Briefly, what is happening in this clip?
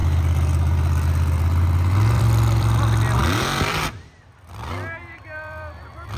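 Classic 1979 Ford-bodied monster truck's big engine revving in several pushes.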